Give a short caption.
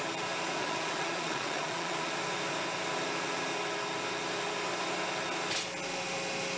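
Metal lathe running steadily, its motor and gear train giving a constant multi-tone hum and whine, while a light facing cut is taken on a small metal tube.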